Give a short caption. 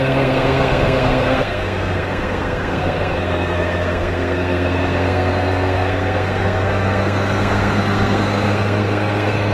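Kawasaki Ninja ZX-6R 636 inline-four engine running at low speed.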